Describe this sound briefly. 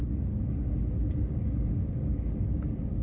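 Steady low rumble of a jet airliner's engines and rushing air, heard from inside the passenger cabin during the final approach to landing.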